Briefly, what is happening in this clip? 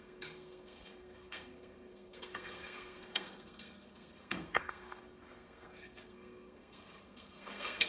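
Metal muffin tin clanking and scraping as it is handled against the oven rack and counter: a series of sharp knocks.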